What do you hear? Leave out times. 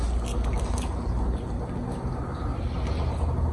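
Common marmoset biting and chewing a small piece of food.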